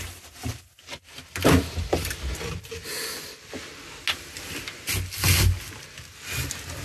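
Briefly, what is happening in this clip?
Rustling and knocks as a hand moves about in a lizard enclosure's dry leaf-litter bedding.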